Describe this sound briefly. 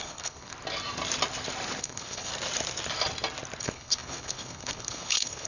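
Cooking handled by hand.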